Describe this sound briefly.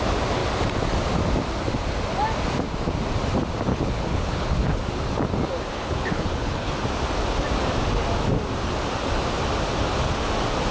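Salto de Eyipantla waterfall and the rapids below it: a steady, even rush of falling and churning water.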